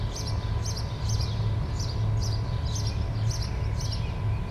Klingenstr., Plagwitz, Leipzig, Germany - factury ventilation, hum
Ventilation drone from a building right next to the Plagwitz Wagenburg. Sound of a Siemens turbine factory, which, according to people of the laager, can be heard all over the area.
(Sony PCM D50, DPA4060)